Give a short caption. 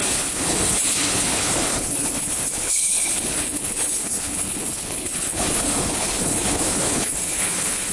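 Robotic MIG welding: the welding arc crackles and hisses steadily, with a low hum under it and a few sharper cracks.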